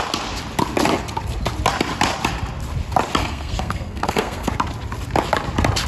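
Rubber paddleball rally: sharp smacks of the ball off paddles, the concrete wall and the court at an irregular pace of a few hits a second.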